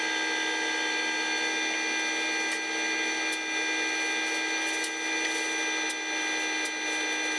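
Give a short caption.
A steady machine hum made of several held tones runs throughout.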